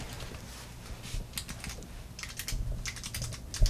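Quick light clicks in short irregular runs, like keys being typed, over a low steady room hum, with a soft thump near the end.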